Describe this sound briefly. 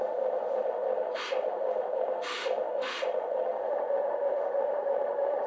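Simulated excavator diesel engine sound from the model's built-in sound module, played through its small speaker.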